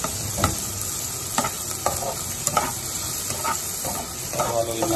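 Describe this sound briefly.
Chopped garlic sizzling in hot oil in a pan while a slotted spatula stirs it, scraping and tapping against the pan many times. The garlic is being stirred until it browns.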